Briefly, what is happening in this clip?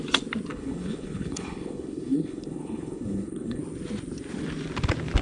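Scattered light clicks and rustles of hands unhooking a small fish.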